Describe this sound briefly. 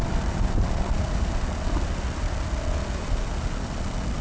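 Outdoor background noise of the ground: a steady low rumble and hiss.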